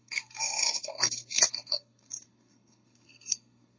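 Hard white plastic capsule of a Zuru 5 Surprise Mini Brands ball being worked open by hand: a run of crackling plastic clicks over the first two seconds ends in one sharper snap, followed by a couple of faint ticks.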